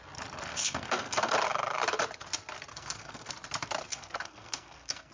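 Beyblade Burst spinning tops knocking against each other and the plastic stadium: rapid clicks and clacks, densest about one and a half seconds in.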